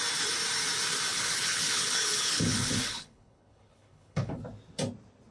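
DeWalt cordless drill/driver with a hex nut-driver bit driving a screw down through a plywood countertop. The motor runs steadily for about three seconds and stops, followed by a few short knocks.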